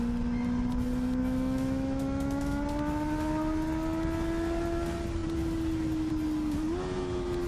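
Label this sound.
motorcycle engine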